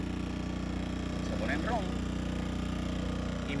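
A-iPower SC2000i inverter generator's small four-stroke engine running steadily with a low, even hum, just after a start, its choke dial turned to run.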